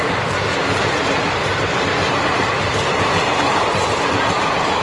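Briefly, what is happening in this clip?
Rake of Indian Railways ICF passenger coaches passing close by: a loud, steady noise of steel wheels running on the rails.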